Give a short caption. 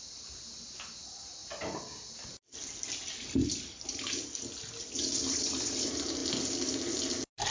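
Tap water pouring into a stone mortar and splashing into a steel sink as the mortar is rinsed by hand.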